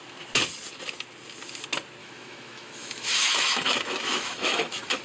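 Plastic VHS clamshell case and cassette being handled: a sharp plastic clack about half a second in and another a little later, then a stretch of rubbing and clicking as the cassette is pulled out of the case.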